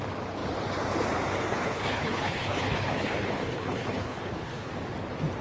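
Gentle Gulf surf: small waves washing up onto the sand with a steady hiss that swells a little from about half a second in and eases toward the end.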